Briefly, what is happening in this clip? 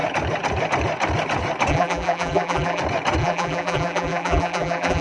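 Small fishing boat's engine running steadily at low trolling speed.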